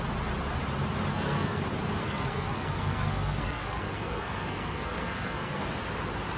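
Steady low rumble of city street noise, like traffic and engines, growing slightly quieter about three and a half seconds in.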